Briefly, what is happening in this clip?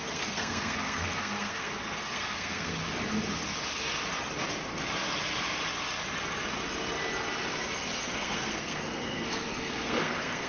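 CNC metal laser cutting machine at work cutting sheet metal: a steady loud hiss with a faint hum that comes and goes.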